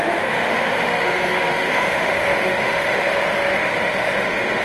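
Electric lantern-roof blind's motor running with a steady whir and a few steady hum tones.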